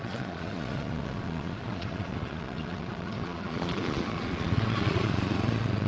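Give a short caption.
Steady street traffic noise.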